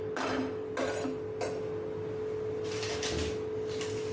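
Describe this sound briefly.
A knife clinking and knocking against a non-stick frying pan as a slice of butter is cut and set into the pan.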